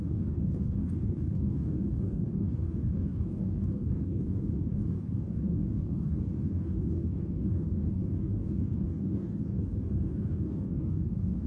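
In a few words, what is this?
jet airliner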